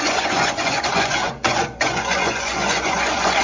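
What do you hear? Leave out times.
Wire whisk stirring a thin glaze liquid in a metal saucepan, the wires scraping and swishing against the pan.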